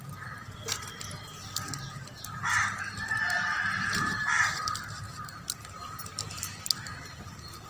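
Crows cawing: several calls about two seconds apart.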